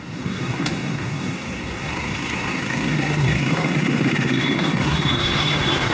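A tow truck's engine idling with a steady low hum that grows gradually louder. A single click sounds about a second in.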